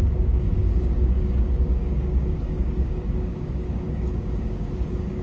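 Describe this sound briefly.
Cabin noise inside a British Airways Airbus A320: a steady low rumble with a constant hum.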